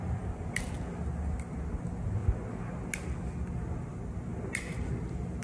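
Sharp clicks of a metal pick against the plastic of a female Deutsch connector as it is worked into the connector's internal lock: three separate clicks a couple of seconds apart, over a low steady hum.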